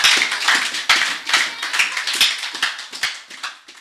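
Congregation applauding: a dense patter of hand claps that dies down steadily and fades out at the end.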